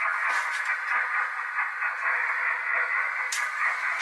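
Recorded underwater sonar audio playing from a sonar-room exhibit's loudspeaker: a thin, crackly hiss full of quick clicks and chirps, of the kind the sonar operators listened to, which is probably what it sounded like underwater.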